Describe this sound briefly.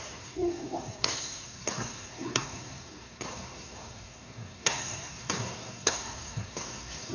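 Badminton racket strings striking shuttlecocks again and again in a multi-shuttle feeding drill.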